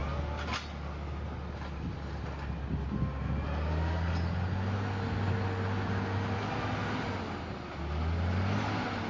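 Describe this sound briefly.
Caterpillar Challenger MT865C tracked tractor's diesel engine running steadily under load while pulling a Väderstad cultivator through dry ground.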